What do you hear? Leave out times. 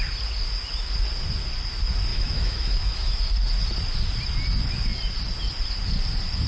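Nature ambience: insects trill steadily at a high pitch over a low, gusty wind rumble.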